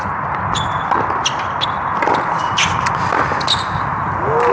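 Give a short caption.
Tennis balls struck by rackets, sharp single pops scattered through, over steady background noise.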